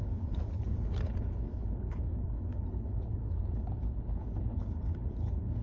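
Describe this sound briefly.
A thin plastic water bottle crackling and clicking now and then as it is handled and drunk from, over a steady low rumble in a car cabin.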